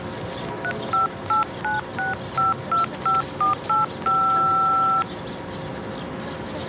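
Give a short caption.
Mobile phone keypad dialling tones (DTMF): about ten short two-note beeps in a quick series.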